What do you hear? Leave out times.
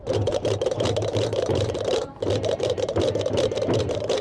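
Gomeran chácaras (large wooden castanets) clattering in fast continuous rolls, together with wooden frame drums (tambores) beaten with sticks in a steady rhythm.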